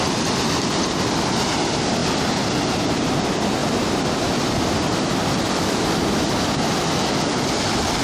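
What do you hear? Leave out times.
Ocean surf breaking and washing up the beach, a steady rushing noise.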